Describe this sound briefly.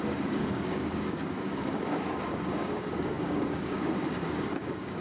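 Small diesel locomotive running along the track, its engine and wheels on the rails heard from aboard.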